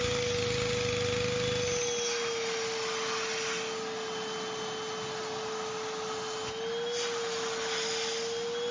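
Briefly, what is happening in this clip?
Vacuum cleaner motor running with a steady high whine, its hose sucking on a Lego vacuum piston engine.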